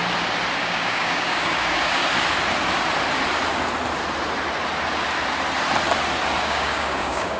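Road traffic on a wide multi-lane road: a steady hiss of tyres and engines from passing cars, with a couple of brief taps about five and a half seconds in.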